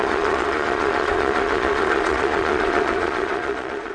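Small domestic sewing machine running steadily at speed, stitching a side seam through layers of velvet and lining fabric.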